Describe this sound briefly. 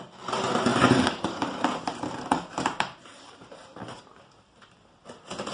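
Scissors slitting the packing tape on a corrugated cardboard box: irregular bursts of scraping and crackling tape and cardboard.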